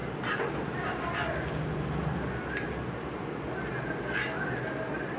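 Hot oil sizzling steadily in a frying pan, with scattered sharp crackles and pops.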